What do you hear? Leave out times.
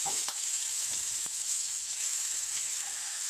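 Eggs sizzling steadily in a hot stainless steel frying pan, a continuous hiss, with scattered light scrapes and taps of a silicone spatula against the pan as the eggs are lifted out.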